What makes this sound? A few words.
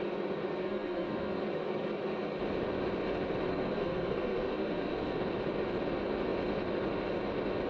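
forge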